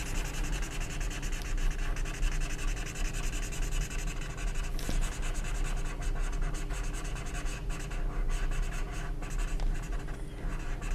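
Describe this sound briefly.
Felt-tip marker scribbling on paper in quick back-and-forth strokes as an area is coloured in, with a couple of brief pauses.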